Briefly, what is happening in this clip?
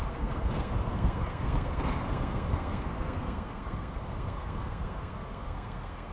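2014 Ford Mustang GT's 5.0-litre V8 rumbling at low road speed, heard up close from a camera on its hood.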